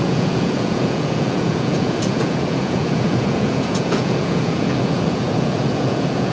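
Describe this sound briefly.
Steady cabin noise of an Airbus A380-861 on approach, heard inside the cabin at a window seat over the wing: the drone of its Engine Alliance GP7200 engines and the rush of air over the airframe, with flaps extended for landing.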